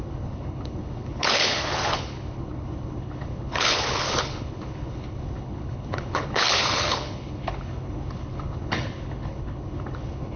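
Makita TD110D 12 V cordless impact driver run in three short bursts, each starting sharply and fading within a second, loosening screws on a multi power head's gear housing.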